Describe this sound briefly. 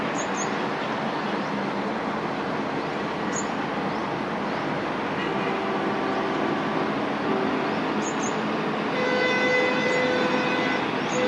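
Pair of ALCO-design WDM-3A diesel locomotives approaching under a steady engine rumble.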